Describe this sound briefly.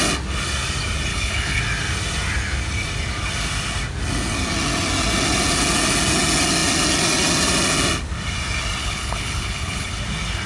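Cobra hissing: a long, steady hiss that slowly grows louder.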